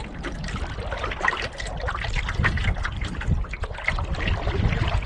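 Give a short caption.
Small waves lapping and splashing against a canoe's hull, an irregular trickling and slapping of water with no steady rhythm.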